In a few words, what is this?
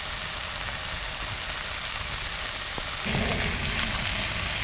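frying bacon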